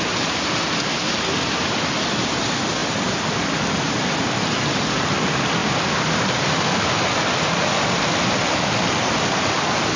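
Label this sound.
stream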